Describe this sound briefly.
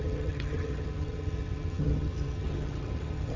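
Steady electrical mains hum: a low buzz with its overtones, unchanging throughout.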